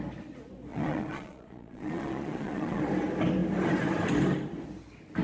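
Metal-framed pull-out bed with slats being slid out from under a sofa: a continuous rolling, scraping rumble that ends in a loud clunk about four seconds in, followed by a short knock near the end.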